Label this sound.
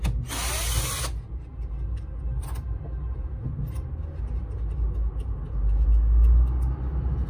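power tool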